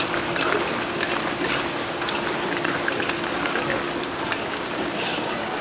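Sticky sweet-and-spicy sauce sizzling and bubbling in a large wok while fried chicken pieces are tossed through it. Wooden spatulas click and scrape against the wok, over a steady hum.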